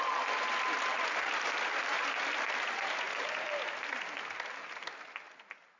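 Large audience applauding, dense clapping that fades away and cuts off just before the end.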